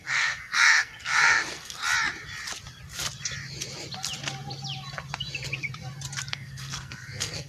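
A crow cawing four times in quick succession, harsh calls about half a second apart, followed by small birds chirping and a low steady hum in the background.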